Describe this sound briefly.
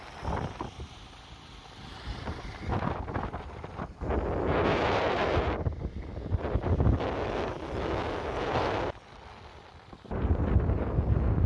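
Gusty wind buffeting the microphone, a rumbling rush that swells and fades.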